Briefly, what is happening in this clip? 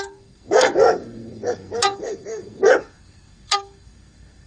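A dog barking in several bouts, some as quick runs of short barks, with a few sharp clicks in between.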